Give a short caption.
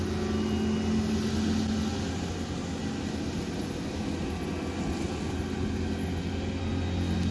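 Cat 299D3 XE compact track loader with a mulcher head, its diesel engine and hydraulics running steadily as it works across the grass, with small shifts in pitch.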